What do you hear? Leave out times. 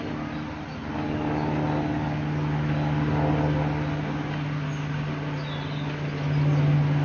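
An engine running steadily.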